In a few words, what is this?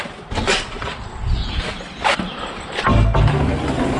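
air hose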